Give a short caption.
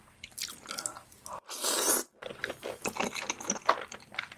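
Close-miked wet chewing and smacking of creamy pasta.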